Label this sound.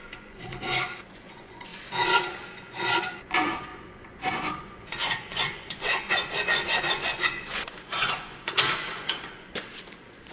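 file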